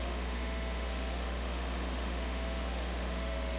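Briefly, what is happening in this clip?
Bobcat mini track loader's engine running steadily with a deep, even hum while it carries out a test lift of a stone step in a block clamp.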